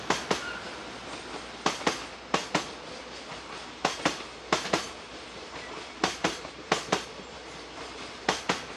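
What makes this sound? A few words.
freight train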